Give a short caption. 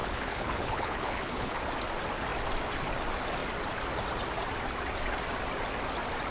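Aquarium water running and trickling steadily, an even rush with a few small splashes.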